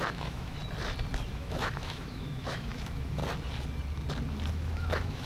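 Footsteps on gritty, sandy ground, irregular and light, over a steady low wind rumble on the microphone.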